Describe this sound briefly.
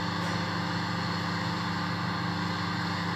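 Glassblower's bench burner flame burning with a steady hiss while borosilicate glass is heated in it, over a faint steady low hum.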